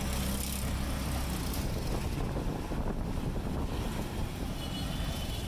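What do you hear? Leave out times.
Auto-rickshaw engine running steadily, heard from inside the open cabin while riding through traffic, with road and traffic noise around.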